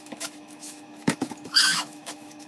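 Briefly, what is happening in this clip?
Clear packing tape pulled off the roll in several loud, drawn-out rips and pressed onto a cardboard shipping box, with cardboard rustling, taps and clicks in between.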